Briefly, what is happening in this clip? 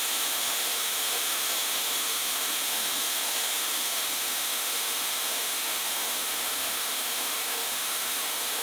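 Bath tap running into a bathtub as it fills: a steady hiss of falling water that gets slowly a little quieter.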